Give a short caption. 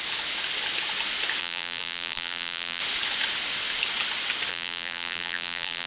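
A European badger chewing and crunching food, heard as irregular crisp clicks over a steady hiss.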